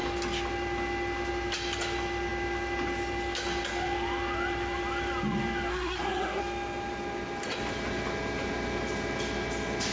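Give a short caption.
Roper Whitney AB1014K CNC sheet-metal folder running under power: a steady electric hum and whine.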